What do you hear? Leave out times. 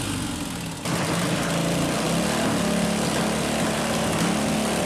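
Vintage racing engines running and being revved: a continuous loud engine drone whose pitch wavers up and down.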